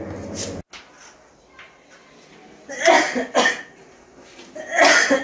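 A man coughing in two bouts: two coughs about two and a half seconds in, then three more about two seconds later.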